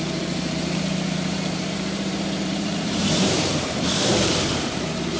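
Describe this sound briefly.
Street rod's V8 engine with tube headers and side exhaust pipes starting.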